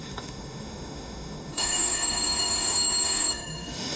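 Telephone ringing: one ring of just under two seconds, starting about halfway in and fading at the end.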